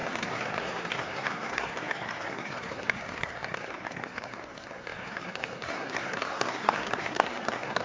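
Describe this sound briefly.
Concert audience applauding.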